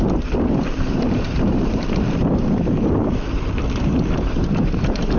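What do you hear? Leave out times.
Wind rushing and buffeting over the microphone of a moving bicycle, with uneven rumbling from the ride.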